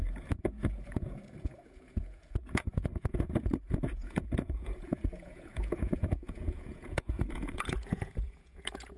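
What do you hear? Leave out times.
Seawater sloshing and gurgling around an underwater camera close to the surface, with many sharp knocks and clicks.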